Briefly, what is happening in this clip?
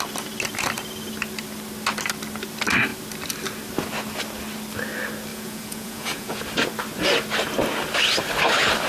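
Hard plastic toy-robot parts clicking and tapping as they are handled and fitted together: irregular small clicks.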